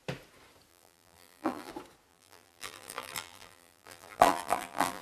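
Intermittent clicks and light clatter of a small plastic control panel and its wiring connectors being handled and fitted into a wall cabinet, getting busier about a second before the end.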